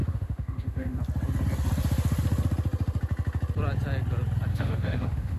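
Motorcycle engine running as the bike is ridden, a rapid, even low pulsing that grows louder around one and a half to two and a half seconds in and then eases, with rushing noise alongside.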